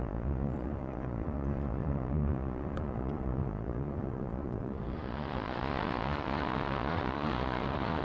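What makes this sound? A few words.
outdoor ambience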